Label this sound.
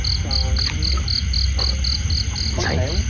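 cricket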